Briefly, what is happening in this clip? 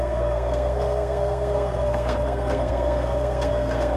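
Huina RC excavator running steadily as it digs, a constant engine-like hum with a high whine.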